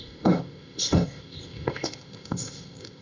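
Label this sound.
spoon and bowl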